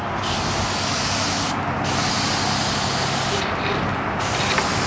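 Airbrush hissing as it sprays paint, cutting off briefly twice and starting again, over a steady low hum.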